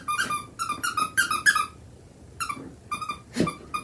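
Dogs playing with a squeaky toy: a quick run of about ten short, high squeaks in the first two seconds, then a few more near the end.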